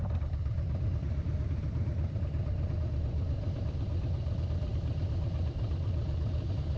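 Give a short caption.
Harley-Davidson Softail Deluxe's air-cooled V-twin running through Vance & Hines Straight Shots slip-on exhausts, holding a steady speed.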